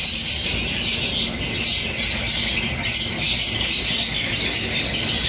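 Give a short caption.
Many small aviary birds chirping and twittering together in a dense, continuous high-pitched chatter.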